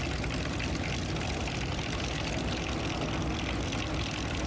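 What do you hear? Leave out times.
Piston engine of a propeller aircraft running steadily, holding the same pitch throughout, with a heavy low drone under a broad propeller and exhaust rush.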